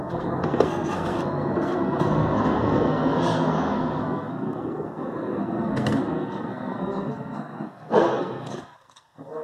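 Continuous scraping and rubbing handling noise as a TV circuit board is turned over and handled on the bench, with a single sharper knock near the end.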